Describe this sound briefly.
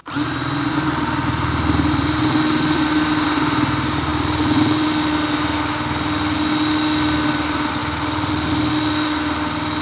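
DeWalt cordless drill spinning a countersink bit into the plastic cap at the bottom of a prosthetic socket's lock.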